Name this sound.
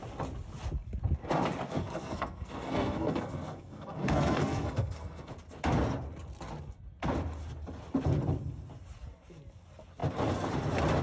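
knocks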